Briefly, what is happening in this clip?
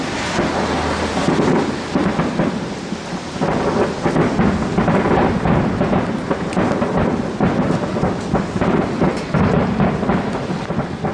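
Fireworks display: a dense, rapid run of aerial shells bursting, booms and crackle overlapping.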